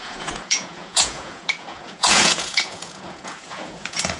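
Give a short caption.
Fire steel (ferro rod) scraped hard several times to throw sparks onto tinder.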